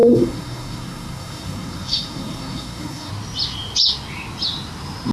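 Domestic pigeons cooing briefly at the start, then a few faint, high, short chirps. Near the end a loud, steady rush of noise starts abruptly.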